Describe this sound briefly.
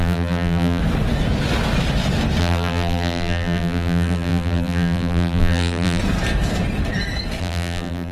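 Freight cars rolling past at track level, boxcars and open coal hoppers: a steady heavy rumble with the clatter of steel wheels on the rails.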